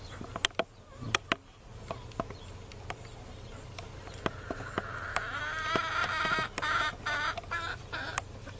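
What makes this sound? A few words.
rooster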